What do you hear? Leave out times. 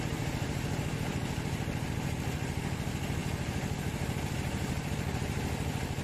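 Band sawmill running steadily, its blade sawing lengthwise through a teak log.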